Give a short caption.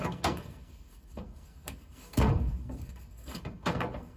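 Irregular knocks, clicks and scraping as rock-hard rubber window seal on a 1963 Ford Falcon's rear window is picked and broken away from the inside with hands and a hand tool, with an occasional sharper knock.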